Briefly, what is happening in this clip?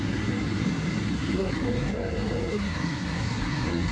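Adventure motorcycle engine climbing a rocky trail, its revs rising and falling with the throttle, with a few sharp knocks as the tyres hit loose rock.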